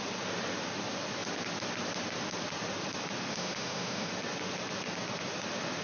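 A quick run of about a dozen small clicks, then a few more spaced out: a Samsung Galaxy S3's volume rocker being pressed over and over to scroll through the recovery menu. A steady hiss runs under the clicks.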